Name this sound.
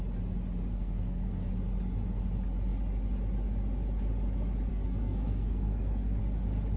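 vehicle engine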